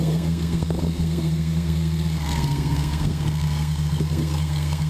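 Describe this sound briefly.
Radio-controlled model aircraft engine running steadily close to the microphone, a constant droning hum.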